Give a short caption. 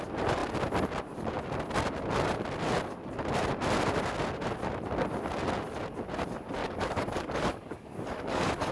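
Wind buffeting the microphone over the running of LNER A4 three-cylinder steam locomotive 60009 'Union of South Africa' at speed; the loudness rises and falls unevenly throughout.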